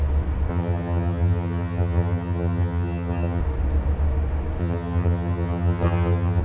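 Steady low background rumble with a faint steady hum, and a single short knock about six seconds in.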